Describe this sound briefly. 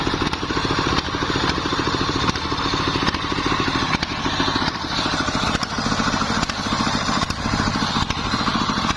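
Stationary engine running steadily, belt-driving a homemade circular saw.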